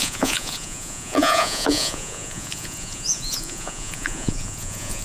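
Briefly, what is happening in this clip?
Outdoor ambience: a steady high-pitched insect drone.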